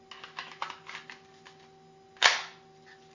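Chiappa Rhino revolver pushed into a Kydex holster: a few soft scrapes and taps of gun on plastic, then one sharp click near the end as the holster's single retention snaps over the gun, the sign that the holster is holding the gun securely.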